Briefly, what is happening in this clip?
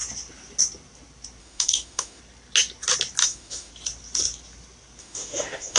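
Scattered light clicks and taps from hands handling chalk-paste transfer materials and a framed board on a cutting mat.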